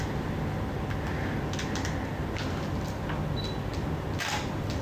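A few faint clicks over quiet room tone, with one louder camera shutter click about four and a half seconds in.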